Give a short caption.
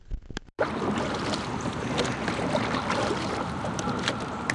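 Water lapping and splashing against the hull of a small drifting boat, with scattered small knocks and clicks.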